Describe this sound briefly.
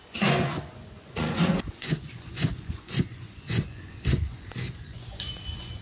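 A kitchen knife chopping fresh leafy greens on a wooden cutting board.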